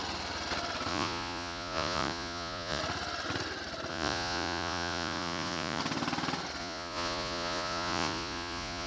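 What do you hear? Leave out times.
Royal Enfield motorcycle engine running on the road, its speed rising and falling.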